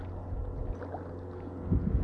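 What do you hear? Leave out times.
Lake water sloshing and splashing around a float tube as it moves across choppy water.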